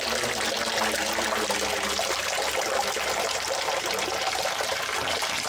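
Steady running, splashing water, which cuts off abruptly at the end, with faint voices underneath.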